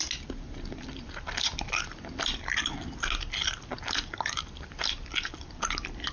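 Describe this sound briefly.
Close-miked chewing of Hubba Bubba Max Original bubble gum: a steady run of sharp clicks and snaps.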